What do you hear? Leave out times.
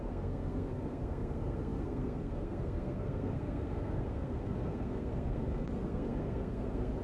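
Steady engine and road noise inside the cabin of a moving car.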